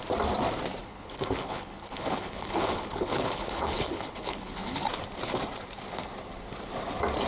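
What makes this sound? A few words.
kitten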